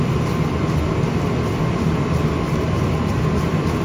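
Steady, even background hiss of room noise, like ventilation, with no distinct clicks or knocks.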